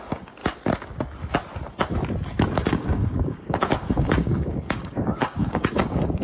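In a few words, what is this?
fireworks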